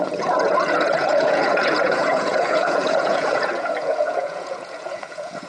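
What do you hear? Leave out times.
Scuba diver breathing through a regulator underwater.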